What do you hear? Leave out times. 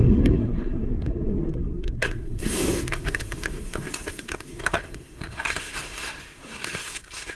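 Wind buffeting the action-camera microphone of a tandem paraglider in flight, a low rumble.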